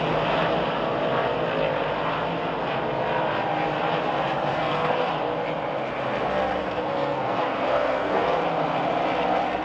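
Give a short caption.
A field of 358 dirt modifieds racing, their small-block V8 engines running together in a loud, steady drone.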